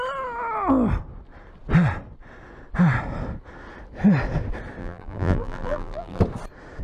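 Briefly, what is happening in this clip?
A person breathing hard in ragged gasps.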